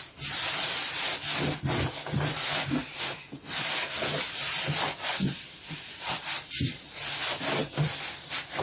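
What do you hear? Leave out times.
Clothes and a pillow rustling and cardboard scraping as items are pushed and squeezed into a large cardboard shipping box, in irregular bursts with small knocks.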